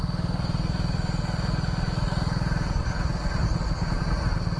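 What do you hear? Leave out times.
Motorcycle running steadily while being ridden, a continuous engine and road rumble with a thin, steady high-pitched whine above it.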